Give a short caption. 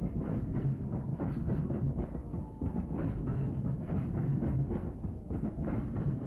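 Passenger train coaches rolling past at a station platform, their wheels clacking rhythmically over the rail joints.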